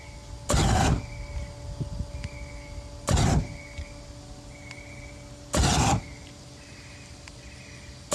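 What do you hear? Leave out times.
Flamethrower exhaust on an air-cooled VW Beetle firing repeatedly.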